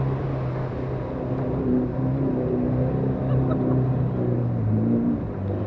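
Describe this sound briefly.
Off-road 4x4's engine pulling hard as it drives through a muddy water crossing.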